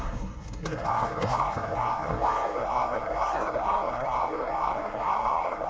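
Police car siren wailing fast, its pitch sweeping up and down about twice a second, starting about half a second in. A sharp, loud knock comes just before the siren starts.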